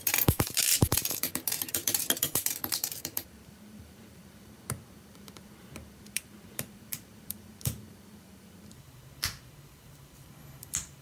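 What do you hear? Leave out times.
Small plastic model-kit parts clicking and clattering in the hands.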